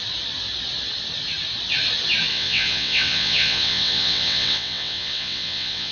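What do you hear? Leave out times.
Forest ambience of birds and insects.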